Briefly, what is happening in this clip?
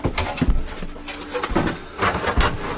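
Irregular knocks, thumps and scraping as a plastic RV shower insert and its faucet valve fittings are handled and pushed into place.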